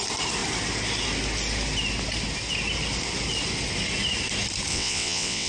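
A flock of rock pigeons flapping their wings as they fly in and land around scattered grain, loudest at the very start, with a few fainter flutters later. Short high chirps repeat every second or less over a low steady rumble.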